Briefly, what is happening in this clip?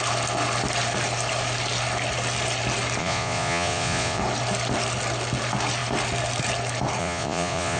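Canned sardines in tomato sauce sizzling in a frying pan as a wooden spoon stirs and mashes them.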